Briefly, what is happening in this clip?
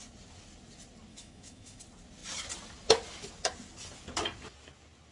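Kitchenware being handled on a granite countertop: a few faint clicks.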